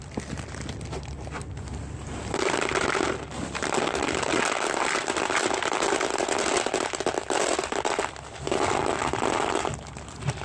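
Dry beans rattling and shifting as a ferret digs and burrows through a tub full of them. Loud stretches begin about two and a half seconds in, with two short pauses.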